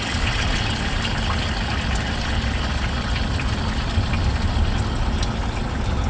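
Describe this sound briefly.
A boat motor running steadily with water rushing past the hull, a continuous low rumble under a wash of noise.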